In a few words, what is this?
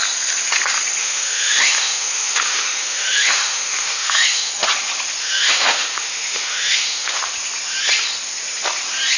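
footsteps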